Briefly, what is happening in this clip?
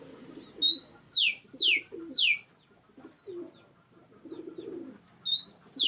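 Female oriental magpie-robin (kacer) calling.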